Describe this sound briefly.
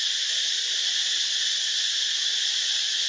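Dense insect chorus, a steady high-pitched drone that does not change.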